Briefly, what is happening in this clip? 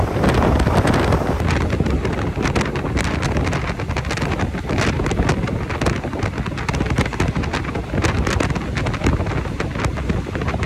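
Wind buffeting a microphone held out of a moving passenger train's window, over the low rumble and clatter of the train running along the track.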